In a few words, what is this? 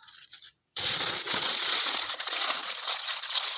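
paper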